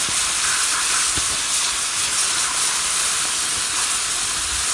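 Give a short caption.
Steam hissing and sizzling off red-hot copper and firebricks, a steady hiss that comes on suddenly and slowly fades away.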